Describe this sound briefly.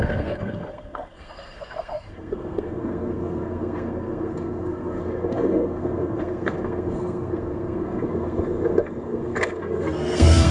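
Water sloshing and bubbling, much of it heard muffled underwater, with scattered knocks and scrapes as a metal-frame egress trainer is capsized and submerged in a pool.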